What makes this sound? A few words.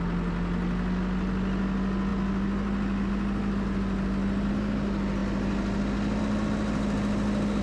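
backhoe engine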